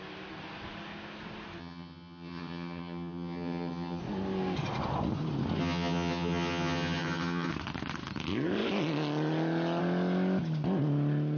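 Mitsubishi Lancer Evolution rally car driven hard on a gravel stage. The engine note builds as it approaches and is loudest as it passes, with gravel crackling under the tyres. The pitch drops at a gear change, and it then carries on at steady revs.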